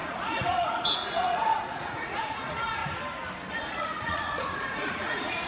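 Crowd chatter and shouting from many spectators and coaches in a large gymnasium, echoing. It is broken by a few dull thuds and a short high whistle-like tone about a second in.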